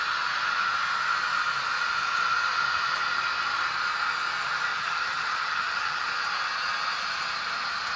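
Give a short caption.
Model trains running on the layout track.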